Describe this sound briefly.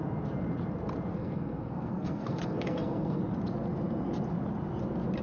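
Tennis balls struck by racquets during a rally, sharp hits standing out several times over a steady low rumble.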